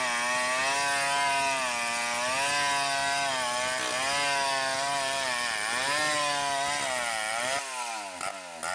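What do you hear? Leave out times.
Stihl 070 two-stroke chainsaw ripping lengthwise through a large sengon log, its engine note wavering under load.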